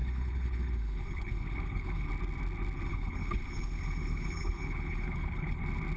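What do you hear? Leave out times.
Yamaha R1's inline-four engine pulling away and shifting up through the gears.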